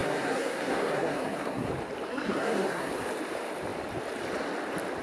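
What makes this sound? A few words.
ocean waves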